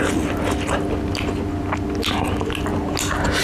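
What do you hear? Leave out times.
Close-miked eating: a mouthful of rice and fried fish chewed with irregular crunchy clicks and wet mouth sounds. A low steady hum runs underneath.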